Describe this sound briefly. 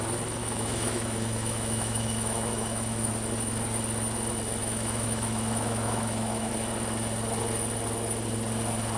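Military helicopter running close by: a steady high turbine whine over rotor and engine noise.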